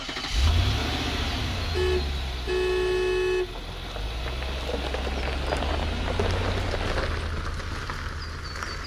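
A van engine running with a low steady hum while the horn toots twice, a short toot about one and a half seconds in and a longer one about a second later. A few faint high chirps come near the end.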